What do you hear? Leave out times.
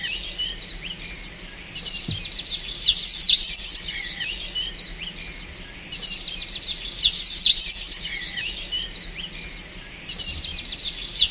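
Birdsong.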